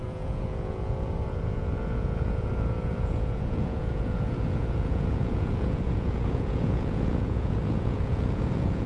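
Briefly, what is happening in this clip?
Zontes M125 scooter's single-cylinder 125 cc engine at full throttle from a rolling start.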